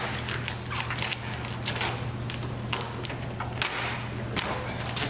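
Thick 5-mil Vvivid vinyl wrap film crackling and snapping in irregular bursts as it is lifted off the hood and stretched back over it by hand, over a steady low hum.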